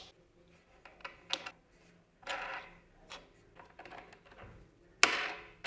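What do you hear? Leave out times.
Parts of a wooden tool-rest jig being handled and fitted together: irregular clinks, taps and knocks of wood and metal pieces (a metal plate, a threaded rod, washers and wing nuts) being set in place, with a few stretches of rubbing and sliding.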